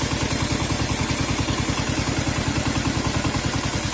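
Kentavr MB 1010DE-6 heavy walk-behind tractor's 10 hp single-cylinder diesel idling steadily with an even chug of about seven beats a second, warming up just after being started in the cold.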